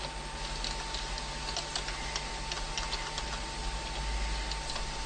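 Computer keyboard keystrokes and mouse clicks, a scattering of irregular short clicks, over a faint steady hum.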